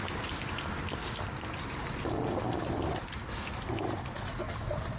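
Renascence Bulldogge puppy gnawing and crunching a raw turkey carcass, its teeth cracking the bones in many small clicks. About two seconds in there is a short, louder dog vocalization, with a briefer one near four seconds.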